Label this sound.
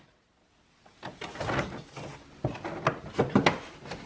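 trim clip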